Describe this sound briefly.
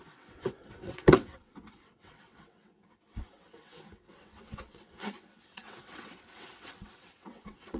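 A cardboard shipping box being opened by hand: packing tape slit with a folding knife, the cardboard flaps pulled open, and the contents and plastic air-pillow packing handled. It comes as a string of scrapes and rustles.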